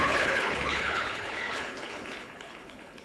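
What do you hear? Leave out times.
Audience applause, thin and scattered, mixed with faint voices.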